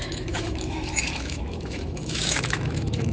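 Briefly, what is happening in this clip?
Phone-handling noise: scattered light clicks and clinks over a steady low rumble.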